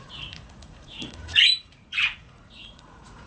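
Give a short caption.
Budgerigars feeding from a hand.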